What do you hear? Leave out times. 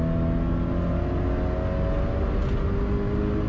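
Toyota GT86's 2.0-litre flat-four boxer engine, breathing through a titanium cat-back exhaust, heard from inside the cabin under hard acceleration on track.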